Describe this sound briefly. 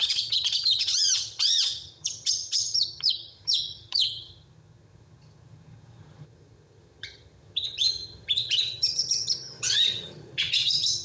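Long-tailed shrike singing loudly: a varied run of harsh chattering and sharp whistled notes.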